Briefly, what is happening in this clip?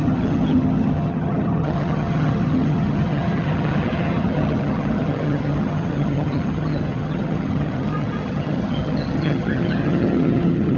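Boeing 737 airliner's jet engines running as the plane passes on landing, a steady loud rush whose low tones sweep up and down in pitch.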